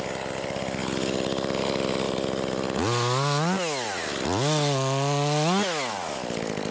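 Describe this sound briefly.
Top-handle chainsaw idling steadily, revved up and let back down in short bursts.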